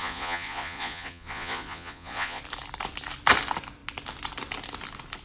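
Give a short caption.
Plastic wrapper of a Topps baseball card fat pack crinkling as it is handled and opened by hand.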